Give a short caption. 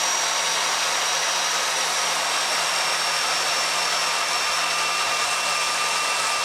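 Milwaukee portable bandsaw (portaband) running steadily while cutting through a knife blank: an even motor whine with several steady high tones over the hiss of the blade.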